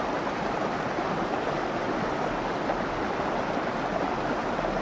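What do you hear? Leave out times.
Shallow river rushing steadily over rocks in small rapids.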